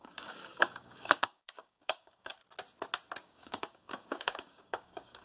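The plastic cover of an Acer Veriton N281G mini PC being fitted back onto its case and pressed shut: a run of irregular sharp plastic clicks and light scraping as the cover's clips are worked into place.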